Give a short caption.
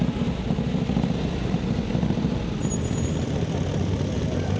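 Several antique motorcycle engines idling and running together, a steady, continuous low engine sound with no pauses.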